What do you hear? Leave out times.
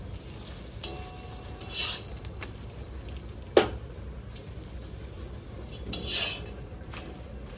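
Scattered short scrapes and clinks of a kitchen utensil working on a hot tawa while chapatis cook, over a steady low hum.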